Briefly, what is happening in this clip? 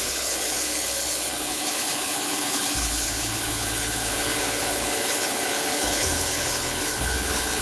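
Pressure washer running and spraying through a foam-bottle lance: a loud, steady hiss of spray over the steady hum of the machine's motor and pump, with a low rumble that comes and goes.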